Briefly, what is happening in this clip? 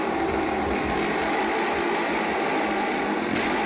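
Two motorcycles riding the vertical wall of a wall-of-death drum, their engines revving hard without a break, loud and steady.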